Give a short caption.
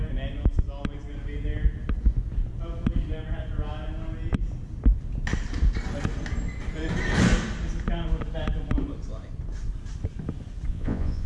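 Knocks and thumps from a fire engine's metal diamond-plate bumper compartment lid being handled.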